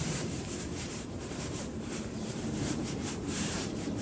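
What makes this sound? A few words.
cat stroking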